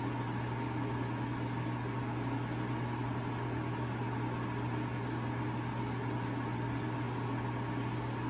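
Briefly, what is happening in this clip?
Steady machine hum with an even hiss, unchanging throughout.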